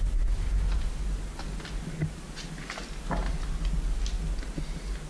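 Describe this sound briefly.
Handling noise from a hand-held camera moving over stone rubble.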